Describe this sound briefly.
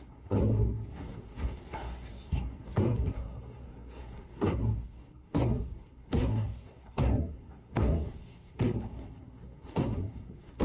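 Pick head axe chopping into an OSB sheathing wall.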